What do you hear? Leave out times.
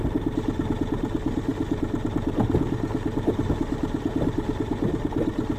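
Small outboard motor running steadily at low trolling speed, with a rapid, even pulsing beat.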